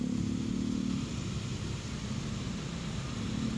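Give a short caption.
Street traffic of motor scooters, motorcycles and cars passing close by, engines running over steady tyre and road noise.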